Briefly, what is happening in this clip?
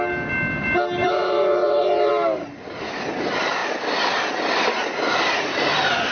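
A run of diesel train recordings.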